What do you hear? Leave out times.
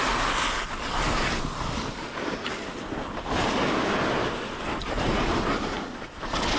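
Rushing noise of a ski descent: skis sliding over snow with wind on the microphone, swelling and fading several times.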